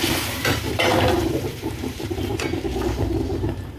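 Steel ladle stirring watery lentil dal in a metal pan, clinking sharply against the pan about a second in, with a softer knock just before it and another later.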